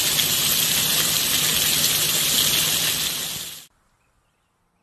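Steady heavy rain falling, an even hiss that cuts off suddenly about three and a half seconds in.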